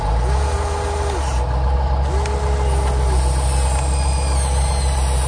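Remote-control model excavator at work: a steady low engine-like hum runs throughout, and an electric motor whine rises, holds for about a second and drops away, twice, as the arm moves.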